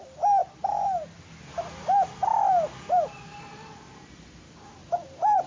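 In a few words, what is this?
dove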